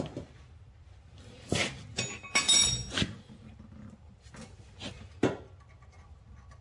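Metal tools and steering parts clinking and tapping together as a new tie rod end is fitted at the steering knuckle. There are a few sharp clinks, the loudest with a short metallic ring about two and a half seconds in, and lighter taps around five seconds.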